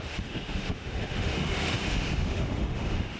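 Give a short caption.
Busy street traffic with steady engine and road rumble.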